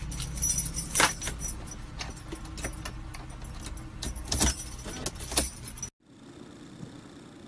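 A bunch of car keys on a key ring jangling and clinking as a capuchin monkey handles them and jabs a key at the car's ignition, in scattered metallic jingles that are loudest about a second in and again around four and a half to five and a half seconds in. The sound cuts off abruptly about six seconds in, leaving faint room tone.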